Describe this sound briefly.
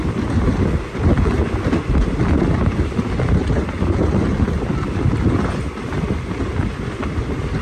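Steady rumble of a passenger train carriage running along the track, with wind buffeting the microphone at the open window.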